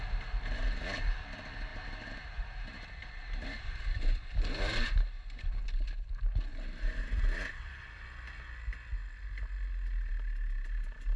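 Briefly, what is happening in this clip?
Dirt bike engine running under load on a rough trail, its pitch rising and falling with the throttle, with clatter from the bike over the ground.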